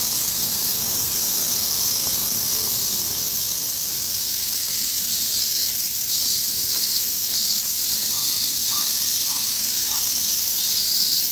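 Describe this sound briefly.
Steady high-pitched hissing drone of a summer cicada chorus, with faint pulsing in it.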